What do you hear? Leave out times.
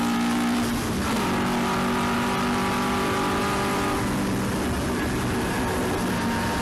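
Onboard sound of a 2-litre Alfa Romeo Giulia GTJ race car's twin-cam four-cylinder engine at racing pace, heard from inside the car.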